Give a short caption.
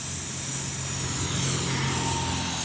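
Gas welding torch flame hissing steadily, with a low hum underneath and a few short sharp clicks.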